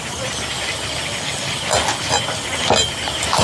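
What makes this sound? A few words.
cooking utensils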